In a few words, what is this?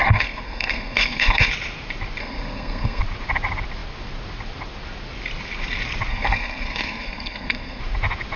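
paintball marker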